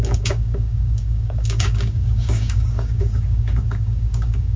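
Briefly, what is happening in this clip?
Irregular small clicks and taps of a screwdriver and fingers working a screw into the plastic tail-wheel fitting of a foam model plane, over a steady low hum.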